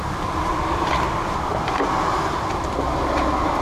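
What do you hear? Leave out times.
Plastic engine case being pressed and fitted onto a backpack leaf blower: small clicks and knocks of plastic parts.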